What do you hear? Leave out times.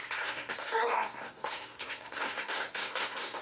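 A baby laughing.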